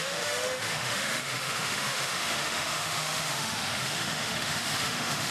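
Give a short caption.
Engines of several demolition derby cars running and revving together, their pitch rising and falling as they rev.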